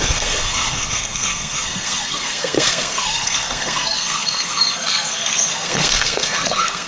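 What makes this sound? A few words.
fishing reel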